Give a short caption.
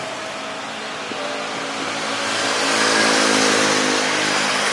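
Airbus A330's twin jet engines running as the airliner taxis and lines up.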